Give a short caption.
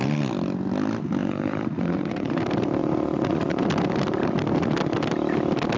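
Sport quad (ATV) engine revving up and down.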